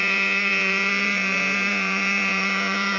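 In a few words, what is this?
nitro RC engine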